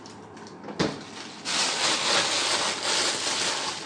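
A single knock about half a second in, then plastic bag rustling and crinkling as it is handled and pulled open.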